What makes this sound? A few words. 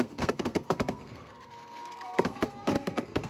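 fireworks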